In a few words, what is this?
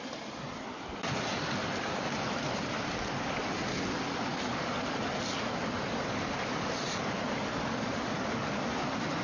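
stream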